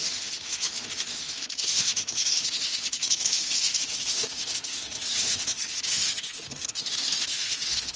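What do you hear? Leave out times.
Bats chittering: a dense, steady crackle of fine rapid clicks and hiss that carries on without a break.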